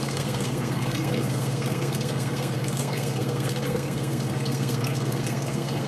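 Small garden water feature: water trickling and dripping over a steady low hum.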